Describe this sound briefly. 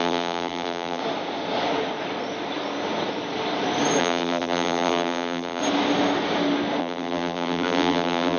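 Busy exhibition-hall din with a steady droning hum through most of it and faint high squeaks now and then.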